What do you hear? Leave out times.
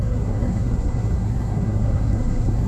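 Helicopter engine and rotor heard from inside the cabin in flight: a loud, steady low drone with a thin, constant high whine above it.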